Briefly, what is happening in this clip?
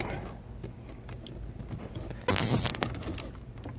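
Nylon zip tie ratcheting as it is pulled tight around a car's wiring harness.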